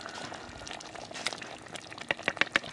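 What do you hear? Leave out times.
Wooden ladle stirring thick, hot chicken curry in a cooking pot: wet sloshing and slurping of the gravy.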